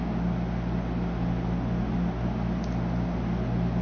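Steady background hum: a low drone with an even hiss, unchanging throughout.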